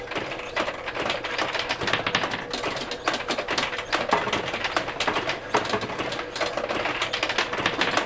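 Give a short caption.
Heiwa Bunny Girl pachinko machine playing: steel balls fired by the launch handle clatter through the pins in a dense, rapid run of clicks.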